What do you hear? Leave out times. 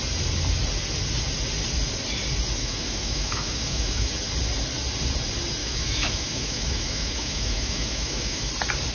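Steady hiss.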